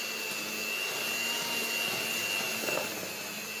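Electric hand mixer running steadily with a high whine, its beaters whisking cake batter in a plastic bowl.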